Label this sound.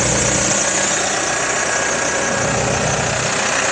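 tractor engine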